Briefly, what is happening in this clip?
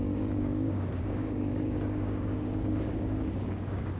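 Single-cylinder four-stroke engine of a 2004 Yamaha Bear Tracker ATV with an FMF aftermarket exhaust, running steadily under throttle while riding.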